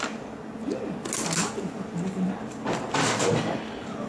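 Handling noise of small items such as plastic pens: light clicks and rustles, with sharper clicks about one and a half seconds in and again around three seconds in.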